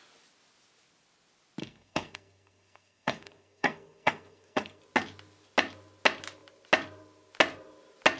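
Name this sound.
bicycle crank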